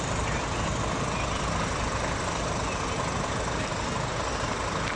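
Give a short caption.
Road traffic going by.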